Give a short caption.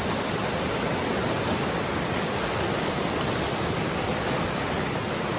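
Fast mountain stream rushing over rocks and rapids.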